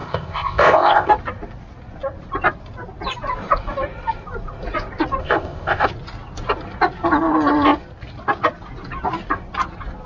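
Young Rhode Island Red chickens clucking while pecking at grain and greens, with many short taps throughout. Two longer, louder calls stand out, about a second in and again about seven and a half seconds in.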